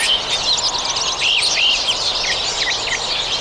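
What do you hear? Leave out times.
A flock of American goldfinches chirping and twittering in quick, overlapping calls throughout.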